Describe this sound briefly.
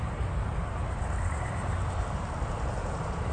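Wind rumbling steadily on the microphone in open country, with insects chirring faintly in the meadow grass at times.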